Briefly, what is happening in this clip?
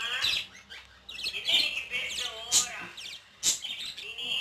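Pet budgerigar chattering and warbling: a busy run of squeaky, wavering whistles mixed with sharp clicks, the budgie's talking chatter.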